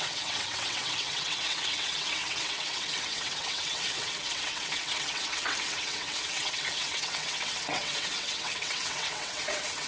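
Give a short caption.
Sliced onions sizzling in hot oil in an aluminium karahi, a steady hiss that slowly grows louder. A metal spatula knocks and scrapes against the pan now and then.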